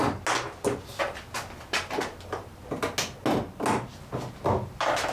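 Irregular run of sharp knocks and clicks, two or three a second, from hand tools and plastic fasteners being worked loose on a car's front end.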